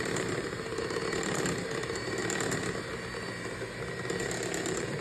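Electric hand mixer running steadily, its beaters churning thick brownie batter.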